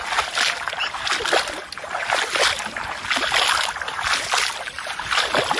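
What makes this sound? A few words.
water splash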